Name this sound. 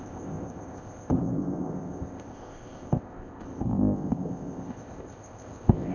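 impact sound effect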